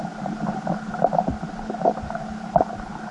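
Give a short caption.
Underwater ambience through a submerged camera.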